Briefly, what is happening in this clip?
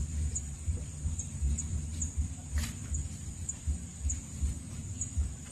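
Riverside forest ambience.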